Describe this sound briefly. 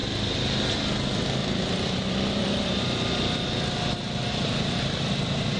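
Quad bike (ATV) engines running along a dirt trail.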